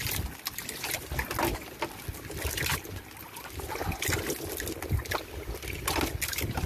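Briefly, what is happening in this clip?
Water sloshing against a small wooden boat's hull, with a low rumble and scattered light knocks.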